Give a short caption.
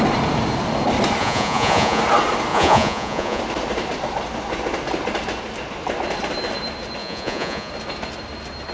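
700 series Shinkansen train pulling out past the platform.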